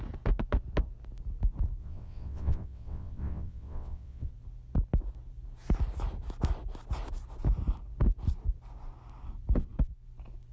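A baby mouthing and gnawing on her own hand close to the microphone: irregular wet smacks, clicks and dull thumps, over a low steady hum.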